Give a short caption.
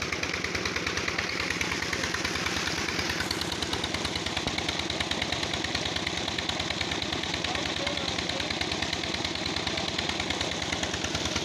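SD 20 hp Chinese single-cylinder diesel engine running steadily under load, a fast, even chugging as it drives a belt-driven irrigation water pump.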